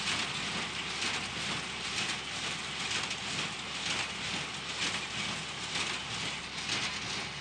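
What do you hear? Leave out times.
New Holland 273 small square baler running behind a tractor, baling hay into small square bales, its mechanism knocking in a steady rhythm over the tractor's engine rumble.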